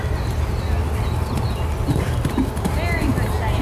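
A horse's hoofbeats on soft arena dirt as it moves past at a canter, with the heaviest strike about two seconds in.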